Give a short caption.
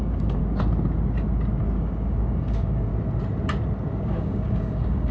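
The inside of a Hokuriku Shinkansen train as it slows into a station.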